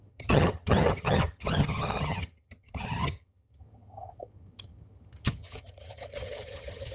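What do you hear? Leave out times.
A food processor pulsing in a few short bursts.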